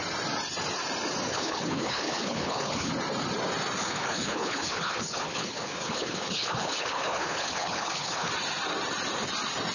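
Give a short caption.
High-pressure washer spray hissing steadily against a car's body, glass and wheel.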